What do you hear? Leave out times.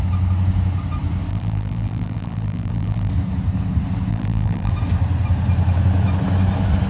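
Engine of a ZIL-131 six-wheeled truck running steadily as it drives up a dirt track, growing louder as it comes close.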